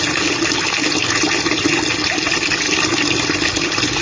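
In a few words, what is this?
pouring water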